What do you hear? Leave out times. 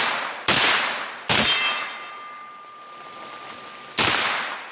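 AR-15 rifle firing seven single shots at irregular intervals from a bipod, each a sharp crack with a fading echo and a ringing tone lingering after some of them. After the last shot come a few lighter clicks and knocks.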